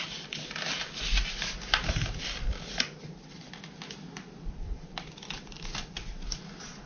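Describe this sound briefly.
A square sheet of paper being folded by hand into an origami flapping bird: irregular rustling and crinkling, with short crisp crackles as edges are lined up and creases pressed flat.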